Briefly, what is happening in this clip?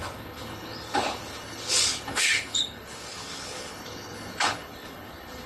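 Feet stepping and stamping on wooden decking and the uniform swishing as a person moves through a martial-arts form: a run of irregular sharp knocks and swishes.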